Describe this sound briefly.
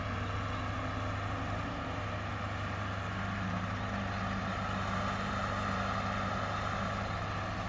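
Diesel engines of a wheeled EX100 excavator and a farm tractor running steadily as the excavator loads soil into the tractor's trolley.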